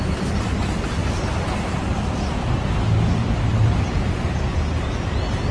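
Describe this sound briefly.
Steady road traffic on a busy city street.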